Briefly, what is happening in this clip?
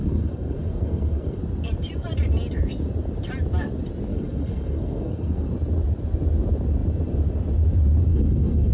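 Car interior road noise while driving.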